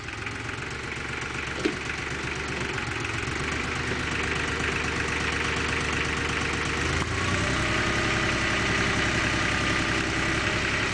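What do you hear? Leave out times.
The diesel engine of a Lenar FS 254 II compact tractor runs steadily while the front loader is worked.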